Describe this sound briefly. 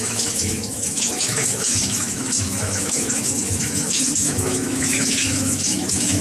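Water spraying from an overhead shower head and splashing, a steady hiss broken by irregular splatters.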